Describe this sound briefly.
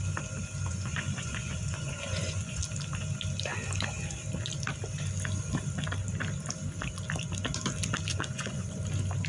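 Fish and vegetable soup simmering in a pot, with a dense patter of small pops and drips as a ladle scoops and pours the broth, and a few sharper clinks. A low steady hum runs underneath.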